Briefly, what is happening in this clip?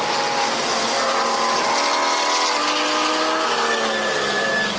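2005 BMW E46 M3's S54 straight-six, fitted with aftermarket cams, headers and a Magnaflow rear section, running hard on track.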